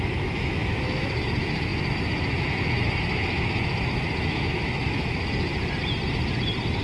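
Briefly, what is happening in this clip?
Savanna bush ambience: a high, thin insect trill that stops and starts over a steady hiss of insects, with scattered short bird chirps, over a constant low rumble.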